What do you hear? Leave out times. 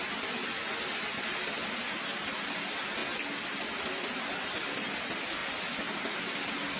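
Heavy rain falling steadily: a dense, even hiss of countless drops with no pauses.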